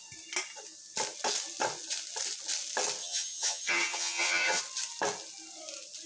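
Wooden spatula stirring grated coconut as it dry-roasts in a kadai: a run of irregular scrapes and knocks against the pan from about half a second in until a little past five seconds.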